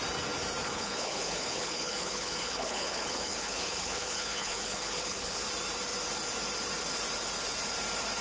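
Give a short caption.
Steady machine hum, a continuous noisy drone with a faint steady tone running through it, and a few soft bumps.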